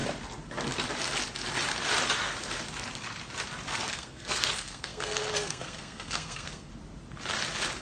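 Plastic packaging crinkling and rustling in irregular bursts as a plastic-wrapped travel pouch set is handled and lifted out of a cardboard shipping box, with a few sharp clicks near the end.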